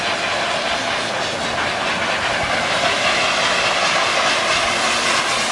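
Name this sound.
blower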